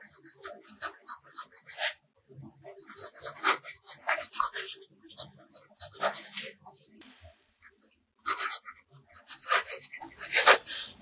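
Fountain pen nib writing cursive on steno notebook paper: faint, irregular short scratches as the letters are formed, with brief pauses between words.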